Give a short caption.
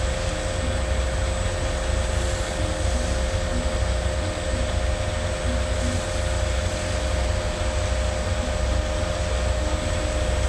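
Large ferry's engines running, a steady low rumble with a constant hum, with wind buffeting the microphone.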